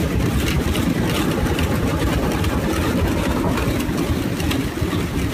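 Fanimation Louvre ceiling fan with four palm blades running at speed: a low, uneven whoosh of air from the turning blades, with a few faint ticks.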